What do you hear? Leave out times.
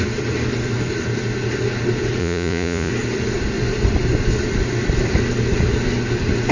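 Small ride car running steadily along its guide-rail track.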